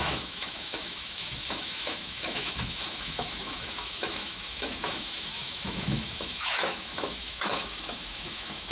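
Chopped onion, garlic and ginger sizzling as they sauté in a stainless steel pot, with a wooden spatula scraping and knocking against the pot as they are stirred. A few louder scrapes come near the end.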